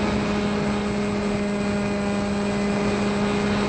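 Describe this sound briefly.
Model airplane's motor and propeller running at a steady cruise throttle, a constant whine over wind rush, heard from the plane's onboard camera.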